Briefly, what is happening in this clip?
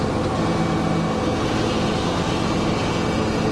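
Circular sawmill running steadily under power.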